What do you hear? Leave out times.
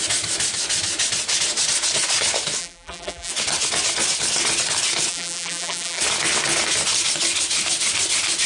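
Hand sanding with a folded sheet of 400-grit sandpaper over the painted aluminium hood edge, rapid back-and-forth rubbing strokes that feather the hard edge of the new primer into the old paint.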